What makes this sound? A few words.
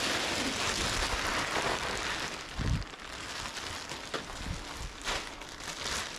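packing material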